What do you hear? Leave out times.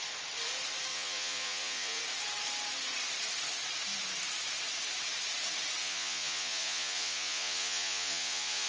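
Beef steak pieces sizzling in a hot grill pan: a steady hiss with scattered small pops.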